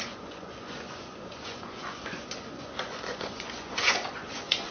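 A cardboard retail box being handled and its top flap pried open by hand: scattered clicks, scrapes and rustles of paperboard, the loudest cluster about four seconds in, then the sound cuts off suddenly.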